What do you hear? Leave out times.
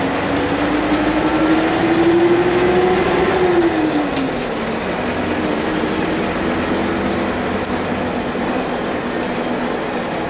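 Karosa C934 bus's Renault MIHR 186 kW diesel engine, heard from inside the passenger cabin while driving.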